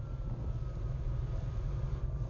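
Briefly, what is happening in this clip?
Onewheel's electric hub motor whining as the board rolls across turf, its pitch drifting slowly up and down with speed, over a heavy low rumble of wind on the board-mounted microphone and the tyre on the grass.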